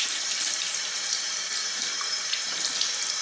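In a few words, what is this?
water tap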